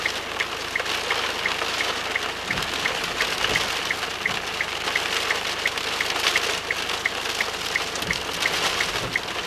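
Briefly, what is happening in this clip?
Rain hitting a car's windscreen, heard from inside the car: a dense steady hiss made of many separate drop hits.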